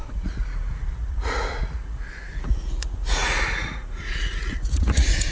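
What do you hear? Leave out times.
A rock climber's hard breathing under strain.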